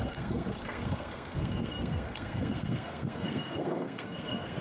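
A bus's reversing alarm beeping steadily, a high single-tone beep about once a second, over a low engine rumble. Three sharp clicks cut through it.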